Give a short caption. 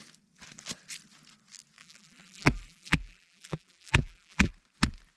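Batoning firewood with a custom scandi-grind bushcraft knife.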